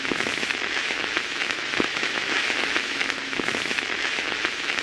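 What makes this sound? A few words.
crackling noise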